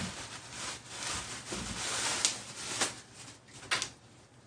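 Clothing being handled: a polo shirt rustling as it is taken from a bag and unfolded. The rustling is busiest in the first three seconds, with a few sharper clicks, then dies down.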